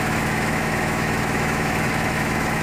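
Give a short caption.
Puma 3 HP piston air compressor, a twin-cylinder V pump belt-driven by a 2.2 kW three-phase electric motor, running steadily.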